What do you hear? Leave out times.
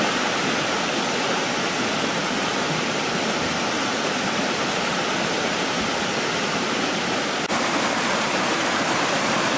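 Rushing water of a rocky stream and small waterfall cascading over stone, a steady rush.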